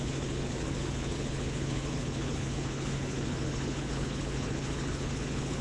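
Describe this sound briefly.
Cabin noise of a Bell helicopter in flight: a loud, steady drone of engine and rotor with a strong low hum.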